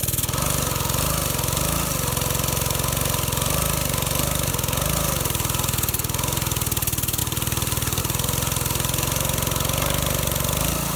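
Baja Dirt Bug minibike's 2.5 hp engine held at high throttle for a burnout attempt, its pitch wavering up and down as it labours without enough power to break the rear tyre loose. The revs drop near the end.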